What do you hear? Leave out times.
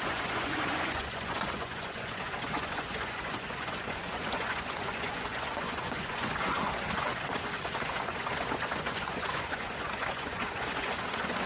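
Steady rain falling on and around a shelter, with scattered sharp taps of drops.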